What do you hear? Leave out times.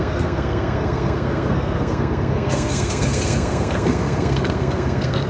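A Jeep's engine idling, heard from inside the cab as a steady low hum.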